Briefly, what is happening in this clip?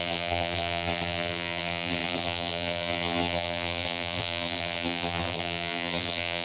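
Backpack brush cutter's small engine running steadily at high speed, its nylon line head cutting wet grass, with the engine note wavering a little.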